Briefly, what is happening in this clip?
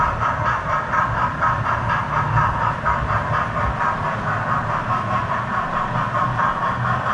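Hornby OO-gauge model trains running around a layout: a steady whirr of small electric motors with a fast, fluttering clatter of wheels on track, over a low steady hum.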